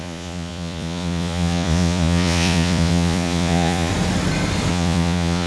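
Steady low rumble of indoor background noise, with a faint higher sound about two seconds in.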